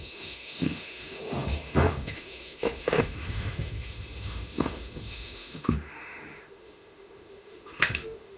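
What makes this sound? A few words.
whiteboard eraser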